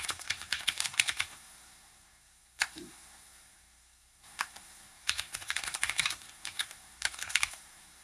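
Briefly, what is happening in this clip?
Typing on a Leopold FC750R mechanical keyboard with clicky Cherry MX Blue switches whose springs are lubricated.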